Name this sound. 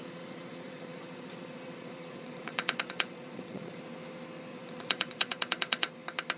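machine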